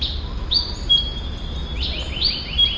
水上, Puli Township, Nantou County - Birds singing
Birds singing, Next to the woods